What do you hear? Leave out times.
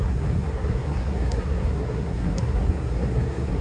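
Steady low rumble of running marine machinery, such as a ship's diesel engines or generators, with a faint constant hum above it.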